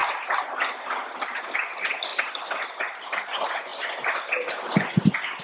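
Applause from a small audience thinning out into scattered claps, with a few low thumps near the end.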